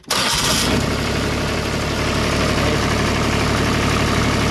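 Engine started by a newly fitted starter motor and relay: it fires up suddenly about a third of a second in and then runs steadily at idle, showing the new starter and relay work.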